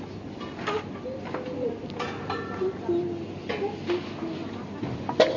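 Metal cookware being handled: a large aluminium pot and non-stick pans knocking and clinking against each other several times, with indistinct voices talking behind.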